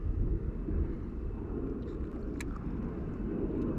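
Steady low rumble of wind buffeting the microphone over open water, with a single sharp click about two and a half seconds in.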